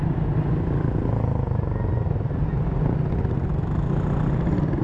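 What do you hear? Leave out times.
Motorcycle engine running while riding in traffic.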